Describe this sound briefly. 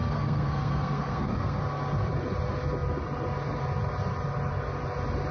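Engine of a NICHIJO HTR265 rotary snowplow running at a steady high working speed while it blows snow into a dump truck.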